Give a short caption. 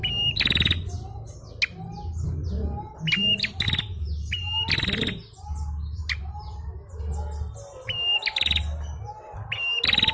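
Caged female prenjak calling.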